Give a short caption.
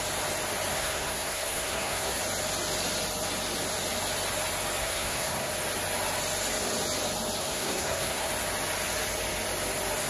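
Pressure washer spraying a high-pressure water jet into a thick shag rug: a steady hiss of spray, with an even hum underneath.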